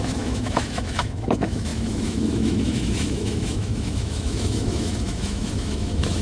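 Bubble wrap crinkling and rustling as a small part is unwrapped by hand, with a few sharp clicks between a half and one and a half seconds in, the last the loudest.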